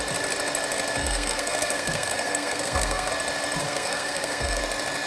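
An electric hand mixer running steadily, its wire beaters whisking egg yolks and sugar in a glass bowl, with a soft low thud about every second.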